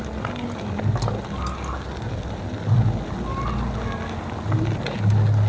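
Bicycle rolling over a rough gravel and dirt path, heard through a handlebar-mounted action camera: a faint low rumble that swells and fades, loudest near the end, with a few sharp ticks and rattles from the bumps.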